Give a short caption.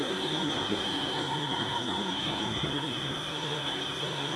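JR Kyushu 821 series six-car electric multiple unit pulling into a station platform and coming to a stop.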